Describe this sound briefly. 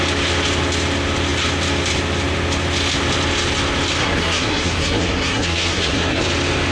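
A large engine running steadily at constant speed, a deep drone with a steady hum above it that neither rises nor falls.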